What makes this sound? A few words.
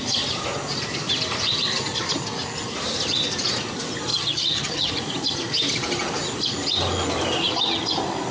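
rooster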